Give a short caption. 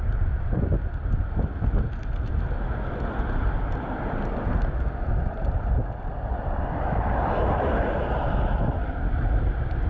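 Wind buffeting the microphone of a chest-mounted action camera on a moving bicycle: a steady low rumble, with a few louder rushing swells.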